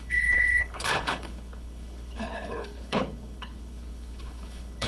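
Microwave oven's end-of-cycle beep, one high steady tone about half a second long, signalling that the heating cycle is done. It is followed by sharp clicks and knocks as the door is opened and the bowl is handled.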